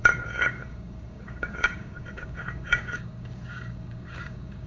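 Metal parts of a control valve's diaphragm assembly clinking together as they are handled and fitted by hand. Four sharp, ringing clinks come in the first three seconds, then softer rubbing and handling sounds.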